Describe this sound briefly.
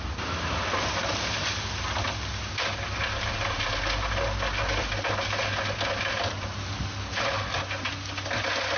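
Diesel dump truck engines running as the trucks raise their tipper beds, with loose rock clattering and knocking as the loads shift and slide out.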